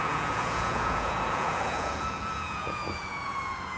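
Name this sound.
siren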